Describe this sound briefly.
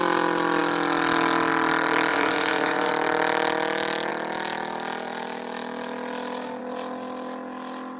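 Valach 120i-4T 120 cc inline-twin four-stroke petrol engine on straight pipes, driving a three-blade propeller on a large radio-controlled Hawker Typhoon in flight.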